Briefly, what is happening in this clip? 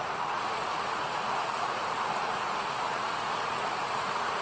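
Fast, shallow mountain river running over rocks: a steady, unbroken rush of water.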